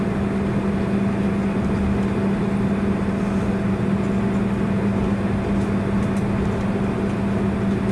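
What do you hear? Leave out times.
Steady cabin drone inside a Boeing 767-300 taxiing after landing, with an even low hum that does not change.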